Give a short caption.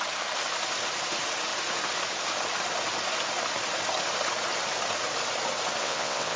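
Small rainforest creek surging with stormwater runoff after a light shower.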